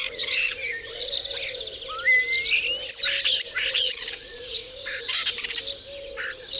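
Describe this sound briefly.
Common starlings calling: a dense, continuous chatter of clicks, rattles and squeaks from several birds, with drawn-out falling whistles now and then.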